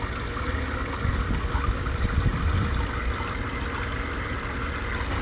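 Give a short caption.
Water trickling and splashing steadily into an aquarium, with bubbles streaming through the water and a low steady rumble underneath.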